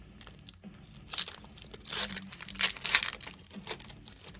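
Foil trading-card pack wrapper crinkling and tearing as it is ripped open by hand, in several short bursts, loudest about three seconds in.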